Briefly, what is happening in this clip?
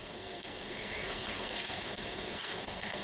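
Breaded chicken goujons frying in a non-stick pan: a steady sizzling hiss with scattered small pops and crackles.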